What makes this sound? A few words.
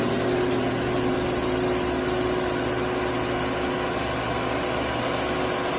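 bus engine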